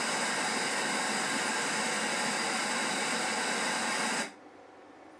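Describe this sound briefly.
Steady hiss of test noise from a Dolby channel-check demo track, played through one speaker of a home-theatre system driven by an assembled 7.1 amplifier.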